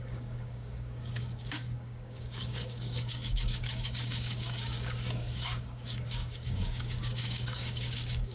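Spice shaker jars being shaken, dried seasoning rattling through the shaker lids in quick repeated shakes, with a few clicks as the jars are handled. A steady low hum runs underneath.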